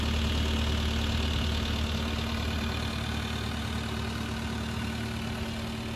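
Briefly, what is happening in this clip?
Kubota diesel engine of a Sunward tracked skid steer idling steadily, heard close up with the engine cover open.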